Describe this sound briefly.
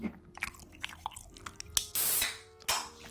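Close-up eating sounds.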